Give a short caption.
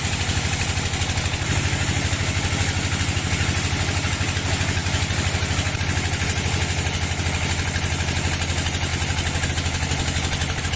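Sawmill log bandsaw running and sawing through teak logs: a steady machine drone with a strong low hum.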